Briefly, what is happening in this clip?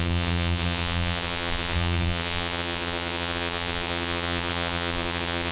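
Creek in flood, its brown floodwater rushing and churning under a footbridge: a loud, steady roar of turbulent water.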